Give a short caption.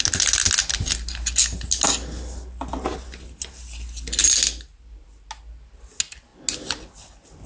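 Small metal clicks and rattles as a lever-lock pick and tension tool work inside an ERA 975 five-lever padlock, with the steel padlock and tools handled in the hand. The clicks come singly and irregularly, with a few louder clusters of rattling.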